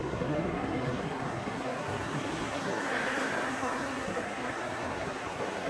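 Street traffic noise, with a motor scooter passing about three to four seconds in.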